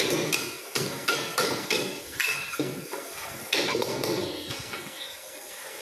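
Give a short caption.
Metal wok ladle and spatula clanging and scraping against a wok while fried rice is stir-fried over a gas burner: a fast, irregular run of sharp metal strikes, some ringing briefly.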